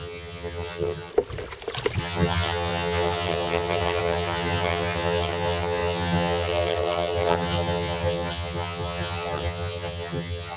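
Water trickling and splashing in an ice hole as a wet fishing setline is pulled up out of it, with a few small knocks, over a steady rumble of wind on the microphone.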